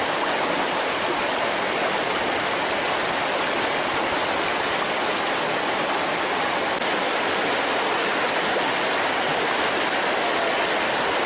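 Floodwater rushing and churning over a submerged road: a loud, steady, unbroken rush of turbulent water.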